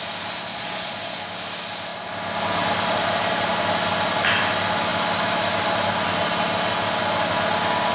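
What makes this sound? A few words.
spray gun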